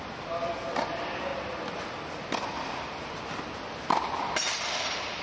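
Tennis ball being struck by racket strings and bouncing on the clay court: four sharp knocks about a second and a half apart over a steady background hiss.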